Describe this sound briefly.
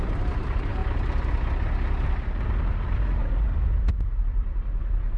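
Heavy diesel truck engine idling steadily, a constant low rumble under a dense hiss.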